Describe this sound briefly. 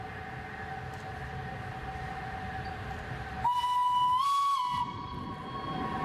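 Vintage Swiss electric locomotive running with a steady hum and rumble.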